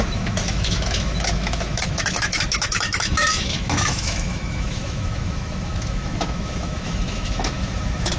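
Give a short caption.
A steel spoon clinking and scraping rapidly against a small steel vessel as a filling is mixed, many quick clinks throughout, over a low steady rumble.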